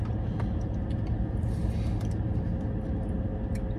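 Steady low hum inside a car cabin, with a few faint clicks and small eating sounds from a plastic spoon and a shake cup.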